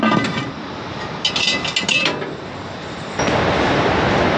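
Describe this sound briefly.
Cast-iron camp oven lid set on the pot with metallic clinks and scrapes.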